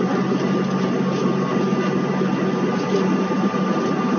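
Cabin noise of a Bombardier CRJ1000 taxiing, its rear-mounted turbofan engines at idle: a steady hum with a faint high whine and the rush of the cabin air.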